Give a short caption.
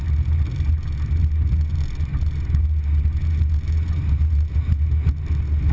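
Steady low rumble of a vehicle driving along a rutted dirt trail.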